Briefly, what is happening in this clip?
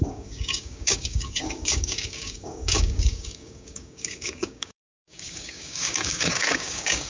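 A long-handled shovel digging and turning over dry, straw-strewn soil: irregular crunching and scraping strikes as the blade bites in and dry stalks and twigs crackle.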